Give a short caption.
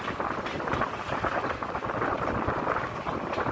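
Indian Railways passenger train running along the track, heard from an open coach doorway: a steady rush of wheel and rail noise dotted with frequent clicks, with wind buffeting the microphone.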